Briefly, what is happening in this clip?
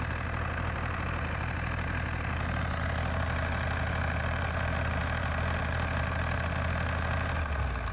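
A 16 kVA diesel generator's engine running steadily.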